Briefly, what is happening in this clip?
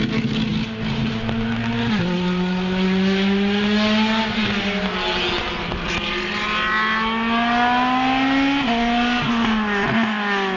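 Open-wheel single-seater race car engine revving through a slalom run. Its note climbs with each burst of acceleration and drops quickly at lifts and gear changes, several times over.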